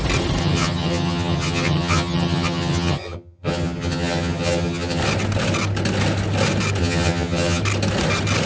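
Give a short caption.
Vintage computer machinery running.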